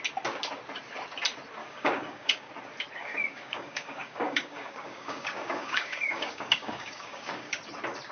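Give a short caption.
Close-up eating sounds.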